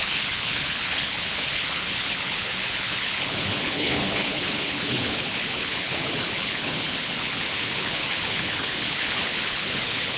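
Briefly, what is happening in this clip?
Steady rain from a thunderstorm.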